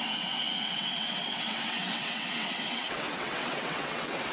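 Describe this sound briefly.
Small jet turbine on a portable water pump, its whine rising as it spools up over a rushing exhaust noise.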